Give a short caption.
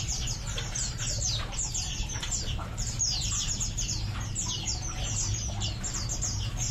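A colony of munias (emprit) in an aviary chirping constantly: many short, high, down-slurred calls from many birds overlapping without a break.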